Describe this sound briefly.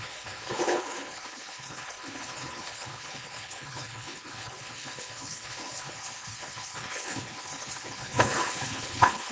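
Chopped bottle gourd sizzling as it fries in a pressure cooker, stirred with a metal ladle that clicks and scrapes against the pot now and then.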